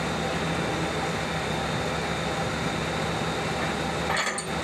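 Steady drone of airport ground machinery running, a low hum under a thin high whine, with a brief clink about four and a half seconds in.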